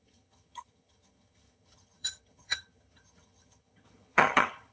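Metal spoon clinking against a ceramic bowl while stirring a dry spice rub: a light tap, then two ringing clinks about half a second apart. About four seconds in comes a louder, short clatter, the loudest sound here, as the bowl is handled.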